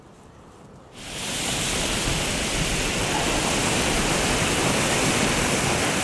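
A red Bengal flare (Funke Bengalfeuer) burning on the ground with a loud, steady hiss that sets in abruptly about half a second in. Before that there is only a fainter hiss.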